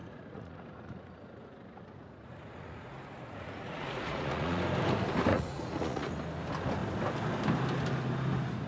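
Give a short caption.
Diesel 4WD ute engine running steadily as it drives a dirt track.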